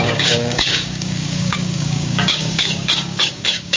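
Steel spatula and ladle scraping and clanking against a wok as fried rice is stir-fried, over a steady sizzle and a low hum. Sharp metal clanks come one after another in the last couple of seconds.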